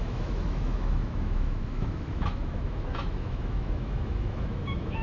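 City street noise: a steady low rumble, with a car passing close by as it starts. Two short clicks sound near the middle.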